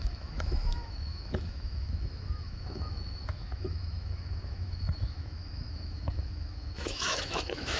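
Steady high-pitched insect drone, with a few sharp knocks from the phone being handled and a burst of rustling near the end as it is swung down toward the grass.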